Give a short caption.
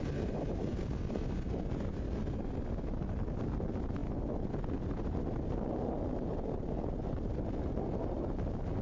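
Arctic Cat CrossCountry 9000 Turbo snowmobile riding along a trail, its turbocharged three-cylinder four-stroke engine running steadily, with wind noise on the microphone.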